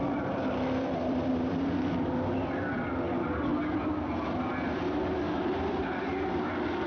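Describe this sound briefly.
Engines of dirt-track race trucks circling the track, a steady mechanical drone whose pitch wavers up and down as the trucks go around.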